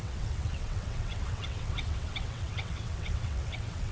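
Low, steady wind rumble, with a faint run of short high chirps, about three a second, from about a second in until near the end.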